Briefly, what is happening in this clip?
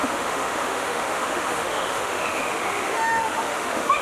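Steady rushing of a shallow river running over rocks.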